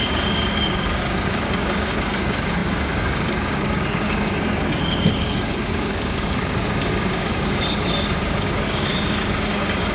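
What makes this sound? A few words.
vehicle engine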